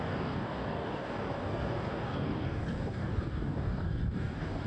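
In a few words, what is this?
wind noise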